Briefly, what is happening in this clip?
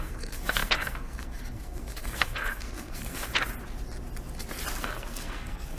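Paper rustling in short, scattered bursts as pages are turned and shuffled.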